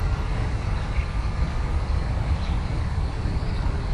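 Wind buffeting the microphone in a steady low rumble. Under it is the faint whine of a distant electric RC plane's geared motor and propeller, which fades out within the first second.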